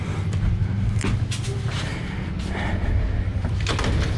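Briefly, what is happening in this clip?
Small metal objects jingling and clinking in scattered short bunches over a steady low hum.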